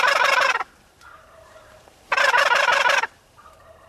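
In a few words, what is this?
turkey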